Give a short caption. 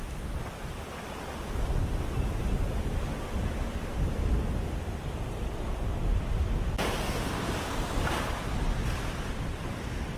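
Heavy hurricane-driven surf breaking and crashing.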